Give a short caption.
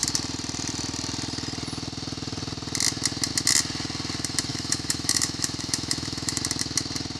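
Quad bike (ATV) engines running steadily while riding a rough dirt trail, with scattered short clicks and rattles.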